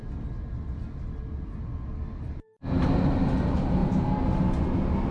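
Steady low rumble of a moving vehicle heard from inside. It cuts off briefly about two and a half seconds in and comes back louder, with a steady hum.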